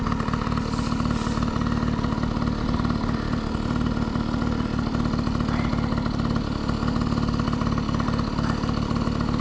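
Small dirt bike engine idling steadily, with no revving.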